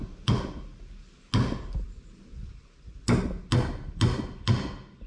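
A hammer driving steel finishing nails into a wooden board: seven sharp blows. Three spaced strikes, a pause of over a second, then four quicker ones.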